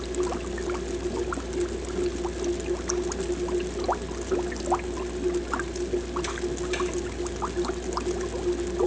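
Aquarium air bubbles rising and breaking at the water surface: a continuous watery bubbling with many small quick pops, over a steady hum.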